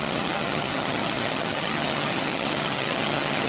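Ocean surf breaking in rows along the shore, a steady even wash of waves.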